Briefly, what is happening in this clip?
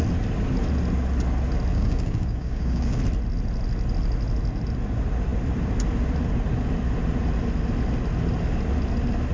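A car driving at steady speed, heard from inside the cabin: a continuous low engine hum mixed with tyre and road noise.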